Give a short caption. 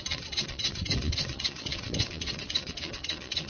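Coconut milk press being worked.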